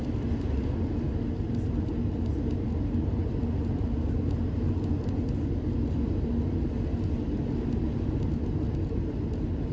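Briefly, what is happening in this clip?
Heritage rail motor running along the line, heard from inside the carriage by an open window: a steady rumble of running gear and wheels on rail with air rushing past.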